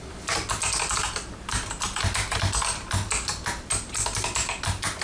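Typing on a computer keyboard: runs of quick keystrokes with short pauses between them.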